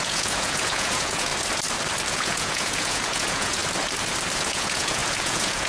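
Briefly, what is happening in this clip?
Steady rain: an even hiss dotted with many small drop ticks.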